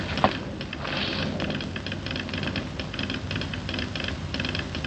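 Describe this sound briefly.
Telegraph sounder clicking out Morse code in rapid, irregular runs of small clicks.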